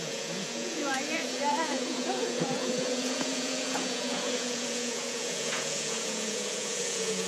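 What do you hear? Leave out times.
Zip line trolley pulleys running along the steel cable.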